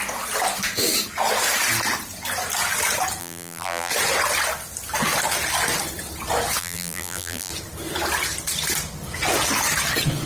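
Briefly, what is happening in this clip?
Water splashing and sloshing in irregular surges on a flooded floor.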